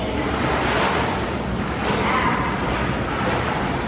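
Steady rushing and churning of water in an indoor swimming pool, with faint voices in it.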